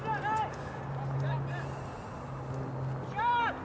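High-pitched voices calling out at a soccer game: a short call just after the start and a louder, rising-and-falling call near the end, over a steady low hum that fades out about three seconds in.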